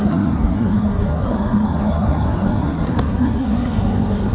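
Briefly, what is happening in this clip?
Radio-controlled OV-10 Bronco model airplane flying overhead.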